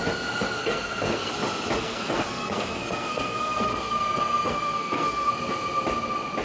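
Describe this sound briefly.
Electric train arriving and braking: its VVVF inverter whine falls slowly and steadily in pitch as the train slows, over the clatter of wheels on the rails.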